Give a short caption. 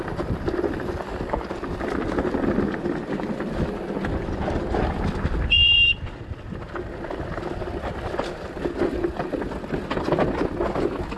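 Mountain bike riding over a rough, rocky trail: continuous rumble and rattle from the bike, with wind noise on the helmet-camera microphone.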